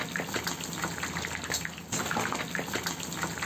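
Fish deep-frying in a large kazan of hot oil, sizzling steadily with dense, rapid crackles; the fish is done and is being lifted out with a wire skimmer.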